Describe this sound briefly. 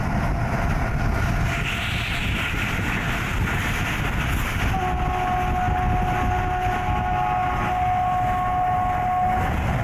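Diesel-hauled passenger train running at speed, heard from a coach: steady wheel and rail rumble and clatter.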